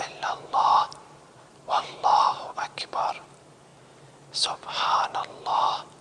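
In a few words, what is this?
whispering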